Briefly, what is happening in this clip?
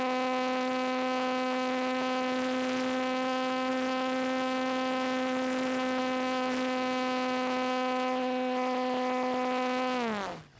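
Electric RC airplane motor and propeller heard from a camera on board the plane.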